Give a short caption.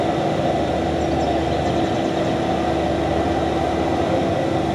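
Steady city background noise from a high balcony.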